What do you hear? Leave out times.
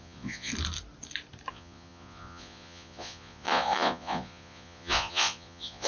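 Soft squishing and scraping of mashed kabocha squash being mixed with marinated red cabbage in a glass bowl.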